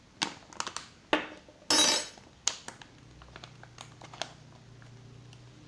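Plastic pouch of coconut flour crinkling as it is handled and set aside, with light clicks and knocks; the loudest crinkle comes about two seconds in.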